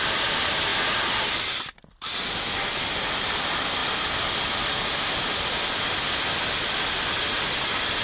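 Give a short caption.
Pellenc M12 battery-powered electric chainsaw running steadily as its chain cuts through a square wooden beam.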